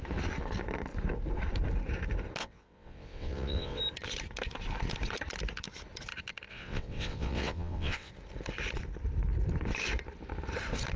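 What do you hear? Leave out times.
Wind rushing and buffeting over a skydiver's helmet-camera microphone while he spins under a malfunctioning main parachute with tangled lines.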